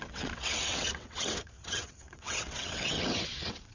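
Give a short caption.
Radio-controlled Gen 7 Pro mud truck driving over gravel and dirt.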